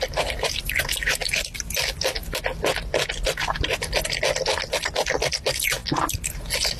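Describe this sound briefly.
Close-miked eating sounds of a person eating noodle soup.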